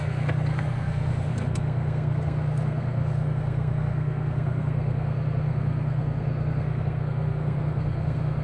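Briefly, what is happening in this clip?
Heavy truck's diesel engine running at a steady, unchanging pitch, a loud low hum.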